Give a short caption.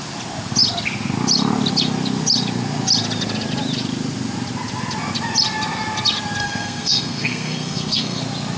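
Birds chirping in short, sharp calls over and over, with lower, gliding calls among them.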